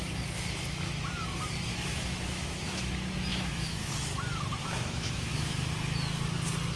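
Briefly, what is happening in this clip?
An engine running steadily.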